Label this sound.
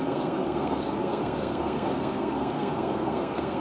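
foot massage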